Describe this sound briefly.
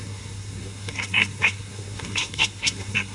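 Domestic cat chattering at a bird outside the window: quick runs of short clicking chirps.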